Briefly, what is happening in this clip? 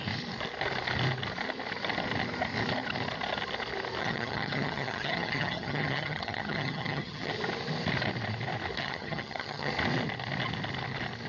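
Plarail toy train's electric motor and gearbox whirring steadily with a high whine as it runs along plastic track, wheels rattling, with occasional sharp clicks.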